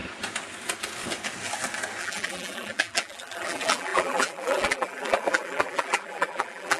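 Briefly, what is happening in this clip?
Skateboard wheels rolling over rough ground, a steady grinding hiss with frequent sharp clicks and clacks.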